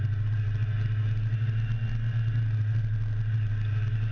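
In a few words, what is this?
motorcycle engine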